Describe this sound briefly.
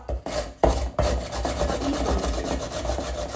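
A whole onion being grated by hand over the bamboo teeth of an oni-oroshi grater, a rasping scrape.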